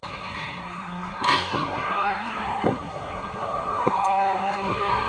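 Trombone playing long held notes, moving to a new pitch a few times.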